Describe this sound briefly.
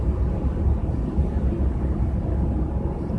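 Steady low rumble from wind buffeting the microphone, mixed with the low drone of a large passenger ferry passing across the harbour.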